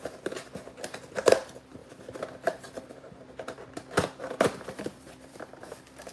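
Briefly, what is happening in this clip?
Trading-card mega box and its wrapped packs being handled and opened: cardboard and plastic wrappers crinkling and tearing, with sharp clicks and rustles in irregular bursts. A steady low hum runs underneath.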